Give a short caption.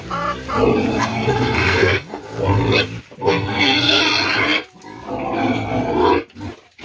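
Pigs squealing at feeding time.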